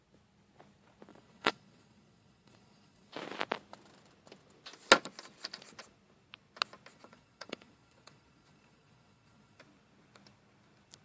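Scattered sharp clicks and short scraping rustles, the loudest a single sharp click about four and a half seconds in, over a faint steady low hum.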